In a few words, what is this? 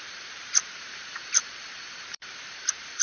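bat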